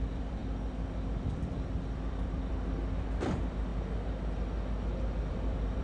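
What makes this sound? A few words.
train horn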